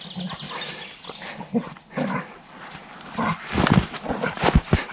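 A Labrador retriever's faint playful noises as it romps with a person in the snow, then from about four seconds in a few sharp steps in the snow.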